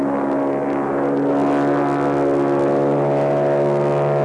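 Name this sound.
aircraft propeller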